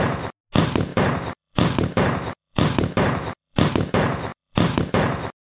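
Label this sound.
firework cake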